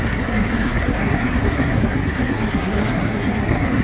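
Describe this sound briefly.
An engine running steadily at a constant speed, with no change in pitch.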